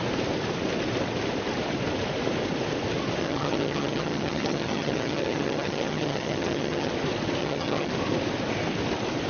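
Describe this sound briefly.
Steady rush of water.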